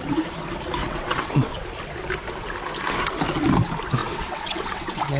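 Shallow river water sloshing and splashing as someone wades and gropes under the water by hand, with a few sharper splashes, the loudest about three and a half seconds in.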